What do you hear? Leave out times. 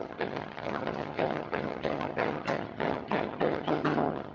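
Running footsteps on a hard corridor floor.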